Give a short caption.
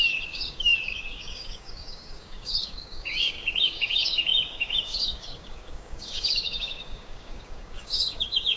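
Birds singing and chirping steadily, with many short calls overlapping.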